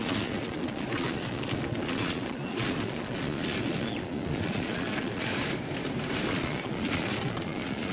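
Nylon tent fabric rustling and crinkling in many short strokes as the door panel is rolled up and tied back, with a few faint bird chirps behind.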